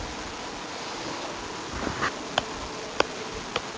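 A soccer ball being juggled: a regular series of light touches on the ball, about two a second, starting about halfway in, over a faint steady buzz.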